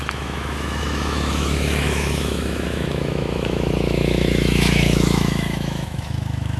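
A motor scooter passing close by on the road: its engine and tyre noise swell to a peak about four and a half seconds in, with a falling pitch as it goes past, then fade. A second motorcycle engine is heard near the end.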